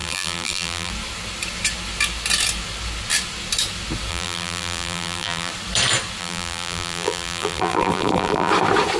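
Metal teaspoon clicking and scraping against a small metal grater and a plastic bowl as grated garlic is knocked off into the sauce. From about eight seconds in, a quick, busy run of clinks and scrapes as the spoon stirs the sauce in the bowl.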